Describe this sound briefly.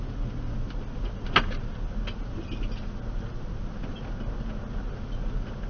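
Ford E-150 van driving slowly up a gravel dirt road, heard from inside the cab: a steady low rumble of engine and tyres, with scattered clicks and knocks.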